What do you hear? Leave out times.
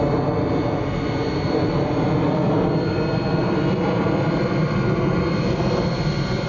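Radio-controlled scale model Bell 429 helicopter flying: rotor beat under a steady high whine from its drive.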